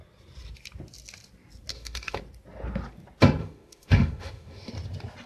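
Hands working the plastic detergent dispenser in a dishwasher door as its clips are pressed into place: scattered light clicks and rattles, with two sharp knocks a little past halfway.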